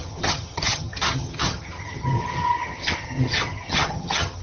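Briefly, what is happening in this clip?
A knife slicing through the fat and membrane of a raw beef leg in short, crisp strokes while the fat is pulled away.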